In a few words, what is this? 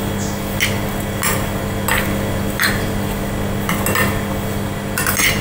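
spoon and bowl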